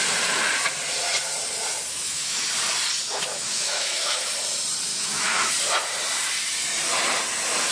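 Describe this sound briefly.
Pressure washer lance spraying a steady hissing jet of water against a car's lower doors and sill.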